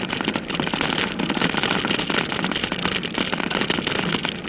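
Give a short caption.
A mountain bike being ridden fast over a rough dirt singletrack: a continuous, dense clatter and rattle of the bike over bumps, with tyre noise on dirt.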